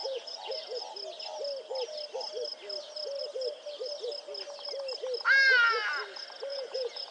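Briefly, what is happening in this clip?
Pulsed animal calls.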